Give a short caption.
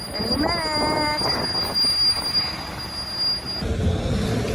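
Street traffic: a steady rumble of passing cars and trucks.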